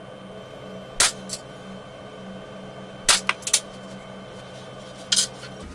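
A Walther CP88 Competition .177 CO2 pellet pistol firing two sharp shots about two seconds apart, each followed by fainter clicks, with a softer click near the end. On this magazine the shooter hears the gun as a tiny bit weaker.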